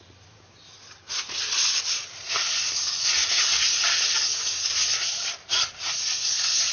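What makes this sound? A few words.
brush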